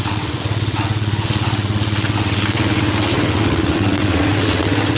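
A motorcycle engine running close by, a steady even pulsing that slowly grows louder.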